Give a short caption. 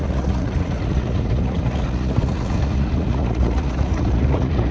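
Wind buffeting the camera microphone and a mountain bike's tyres rumbling over a dirt and gravel trail at speed, with many small knocks and rattles.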